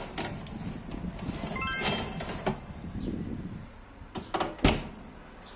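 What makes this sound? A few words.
oven door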